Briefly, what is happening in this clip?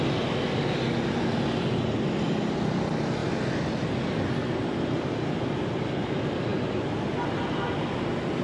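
Steady motorbike riding noise in heavy city traffic: the engine, the wind and the running of surrounding motorbikes and cars.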